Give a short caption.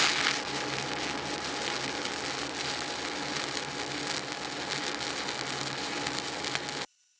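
Stick (SMAW) welding arc crackling and hissing steadily as a 7018 rod runs a fill pass on a 2G groove plate.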